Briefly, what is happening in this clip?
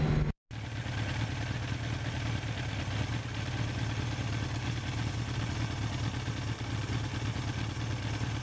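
1982 Suzuki GS1100E's air-cooled inline-four running under way.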